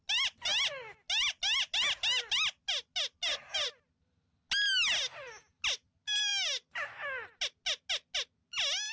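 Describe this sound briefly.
White-browed crakes calling: fast, overlapping chattering series of high, arched notes, in loud bursts that stop abruptly and restart after short gaps. It is a looped lure recording used to call crakes in.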